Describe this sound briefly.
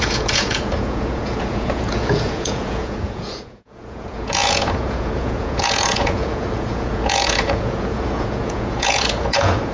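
Hand ratchet wrench tightening bolts in a wooden chair frame.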